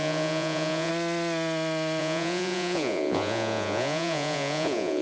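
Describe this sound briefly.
Large two-stroke chainsaw with a 36-inch bar running under load in a long cut through a big log, bogging as the operator leans on it, its pitch dipping and recovering.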